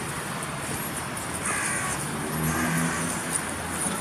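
A crow cawing about a second in, followed a second later by a lower, louder sound, over a steady hum of city traffic.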